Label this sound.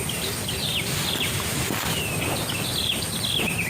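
bird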